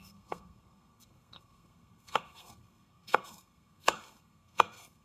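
Kitchen knife chopping galia melon flesh into chunks on a wooden cutting board: a faint knock about half a second in, then four sharp knocks of the blade against the board about a second apart.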